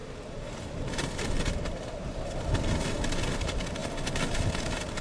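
Strong storm wind buffeting the microphone: a low rumble with irregular crackling that grows louder about a second in.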